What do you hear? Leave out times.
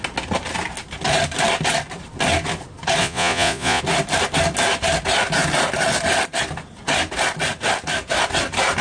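Abrasive paper rubbing on a metal part during hand sanding.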